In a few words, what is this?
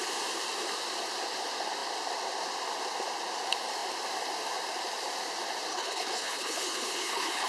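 stream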